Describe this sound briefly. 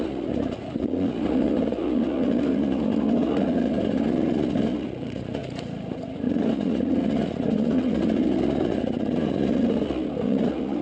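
Two-stroke dirt bike engine, heard close up from a helmet camera, revving up and down continuously as the bike is ridden over rough trail.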